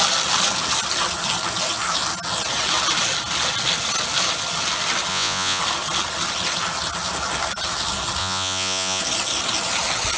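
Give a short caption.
Garden hose spraying a steady stream of water onto cedar roof shakes, a continuous splashing rush. This is the low-pressure rinse that follows the cleaning chemical.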